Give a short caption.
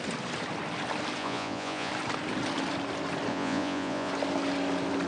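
Water rushing along the hull of a Lancer 25 sailboat under sail, with wind buffeting the microphone.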